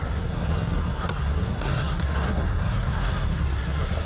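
Dirt bike engine running steadily at low revs, with a few sharp clicks over it.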